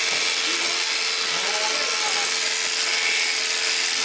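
Electric sheep shears running with a steady buzz as they cut through the fleece around a sheep's neck.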